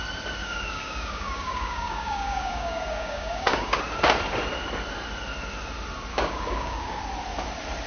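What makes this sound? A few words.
siren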